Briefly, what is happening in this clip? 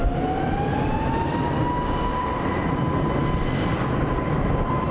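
Airbus A320neo's CFM LEAP-1A turbofan engines spooling up for takeoff.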